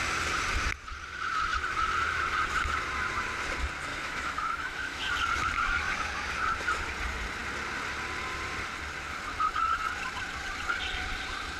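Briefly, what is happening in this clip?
Go-kart engine heard from onboard the kart, its pitch rising and falling over and over as it accelerates out of corners and lifts into them, over a constant low rumble.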